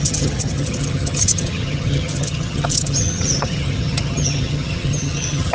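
Outdoor rural ambience: a steady low rumble with small birds chirping briefly several times in the second half and a few short, sharp high ticks.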